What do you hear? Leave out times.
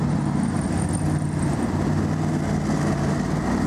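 Main battle tanks driving on a dirt course, with the loud, steady drone of a tank diesel engine.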